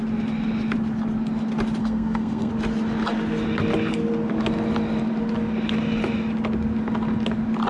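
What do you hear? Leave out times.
Scattered light clicks and taps from model-airplane parts being handled while a wing is pushed into the fuselage and its wires worked into place, over a steady low hum.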